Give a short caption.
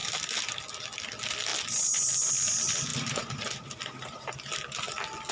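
Plastic courier mailer bag rustling and crinkling in a continuous run of irregular crackles as hands pull and tear it open.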